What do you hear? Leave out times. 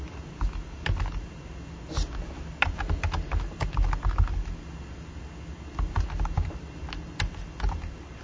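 Typing on a computer keyboard: irregular runs of key clicks that stop and start.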